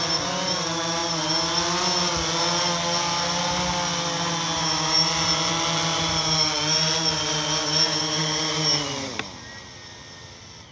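Quadcopter drone's propellers whining with a slightly wavering pitch as it comes down and touches down on the pavement; about nine seconds in the motors spin down with a falling pitch and stop.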